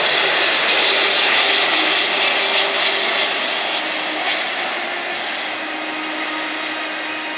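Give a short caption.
Jet engine noise of a Boeing 767 freighter landing: a steady rushing sound with faint steady tones beneath, fading gradually as the aircraft passes and descends to the runway.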